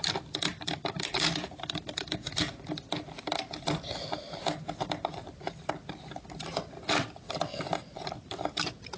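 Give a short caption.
Hexbug BattleBots Witch Doctor toy robot clicking and clattering, plastic parts knocking, over a faint small-motor hum.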